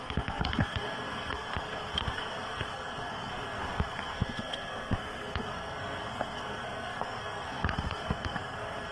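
Bicycle riding on an asphalt path: steady tyre and wind noise, broken by irregular sharp clicks and knocks from the bike, in a cluster about half a second in, a few single ones through the middle and another cluster near the end.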